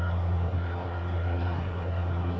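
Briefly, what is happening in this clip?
Diesel locomotive engine running steadily with a deep, even drone, with a few faint metallic ticks over it.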